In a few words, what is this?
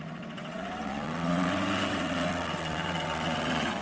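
diesel engine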